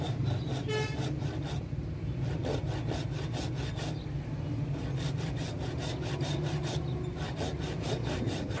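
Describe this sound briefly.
Hand saw rasping through a wooden knife handle held in a vise, in clusters of quick strokes, over a steady low engine hum.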